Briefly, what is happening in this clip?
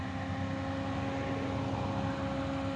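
Heavy trucks' engines running, a steady low drone.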